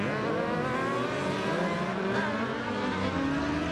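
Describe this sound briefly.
Sport motorcycle engines accelerating away, their notes climbing repeatedly as they pull through the gears.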